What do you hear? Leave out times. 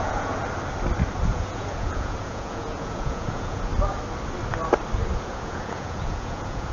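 Wind rumbling on a handheld camera's microphone.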